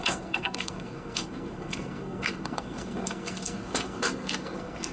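Someone chewing crispy fried chicken gizzards close to the microphone: a run of irregular, sharp crunches and crackles.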